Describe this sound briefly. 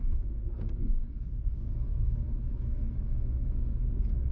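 1973 GMC C2500 pickup's engine running as the truck pulls away and drives, heard inside the cab: a steady low rumble with the engine note rising a couple of times under acceleration.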